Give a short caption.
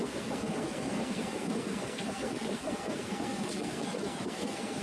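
Steady mechanical hum and drone of running workshop machinery, with a constant low tone and a fainter higher one.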